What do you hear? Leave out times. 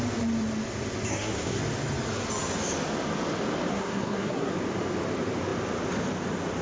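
Automated rubber-tyred people-mover train pulling into a station.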